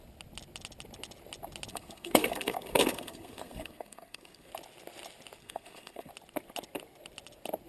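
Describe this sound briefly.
Bicycle rolling slowly on a grassy woodland trail.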